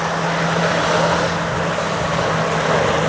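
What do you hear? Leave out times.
Wind buffeting the microphone over a steady wash of harbour water.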